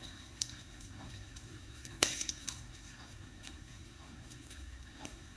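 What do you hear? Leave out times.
Small flush side cutters snipping and prying thin spot-welded wires off a nixie tube's electrode assembly: faint scattered clicks and snips.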